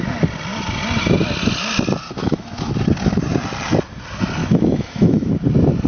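Radio-controlled model cars racing around a track, their small motors whining as they speed past, with a low irregular rumble of wind on the microphone.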